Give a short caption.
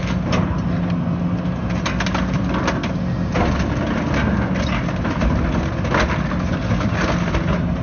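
Rear-loader garbage truck's hydraulic packer crushing wooden furniture and debris in its hopper.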